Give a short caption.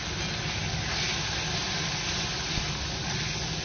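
Potatoes and freshly added chopped tomato sizzling in hot oil in an aluminium kadai, stirred with a metal spatula, over a steady low hum.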